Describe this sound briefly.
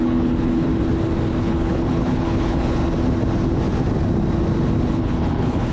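Sea-Doo personal watercraft under way, its engine giving a steady hum that shifts pitch slightly now and then, with wind buffeting the microphone.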